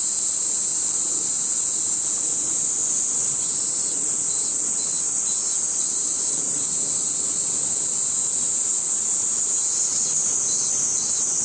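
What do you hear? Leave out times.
Cicadas buzzing in chorus: a loud, steady, high-pitched drone with a faint pulsing texture.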